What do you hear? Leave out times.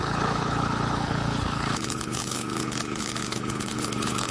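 Wire-feed welder arc crackling and buzzing as steel square tubing is welded, stopping for a moment several times between runs, over a steady low hum.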